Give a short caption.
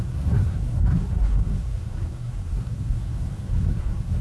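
Car driving, with a steady low rumble of engine and road.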